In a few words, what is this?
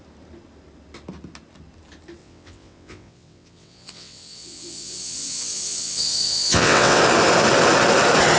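blowtorch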